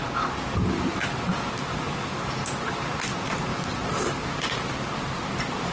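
Plastic ice-cream-bar wrapper crinkling briefly at the start as it is pulled open, followed by a series of faint, scattered small clicks and ticks.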